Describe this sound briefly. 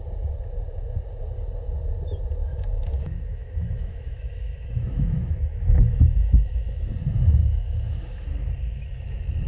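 Underwater sound in a canal.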